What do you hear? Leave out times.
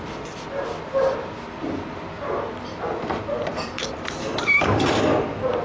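High-pitched animal cries, short yelps and mews coming and going.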